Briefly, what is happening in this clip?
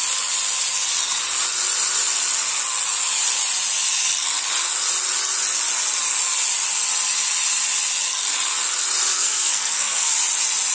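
Electric angle grinder with a sanding disc grinding and smoothing a forged steel sickle blade, the finishing stage of the blade.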